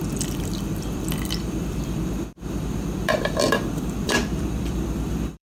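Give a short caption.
A few sharp clinks of kitchenware, knocking and ringing briefly, the last one the loudest, over a low steady hum.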